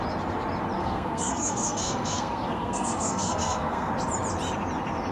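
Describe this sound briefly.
Small songbirds calling.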